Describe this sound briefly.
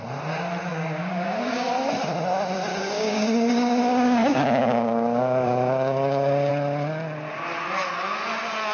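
Rally cars, among them a Ford Focus RS WRC and a Mitsubishi Lancer Evolution X, passing one after another at full throttle. Their engines rev up and fall away again and again through quick gear changes, over tyre and gravel noise.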